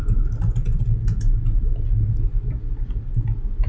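Computer keyboard typing: a run of soft, scattered keystrokes as a short word is typed, over a steady low hum.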